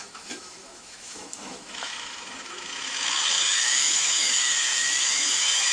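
A few faint clicks, then the small electric motor of an HO scale model diesel locomotive spins up into a high, wavering whine as the throttle is turned up, holding steady from about three seconds in. The locomotive stays standing: the motor runs free because its drive shaft to the wheels is broken in two.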